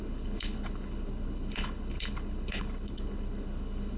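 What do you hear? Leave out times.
About a dozen light, isolated clicks and taps on a computer keyboard, spaced irregularly rather than in a typing run, over a low steady hum.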